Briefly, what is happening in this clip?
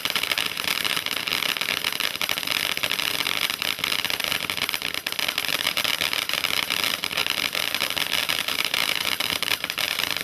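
Shell Shock ground fountain firework burning with a steady hiss as it sprays sparks.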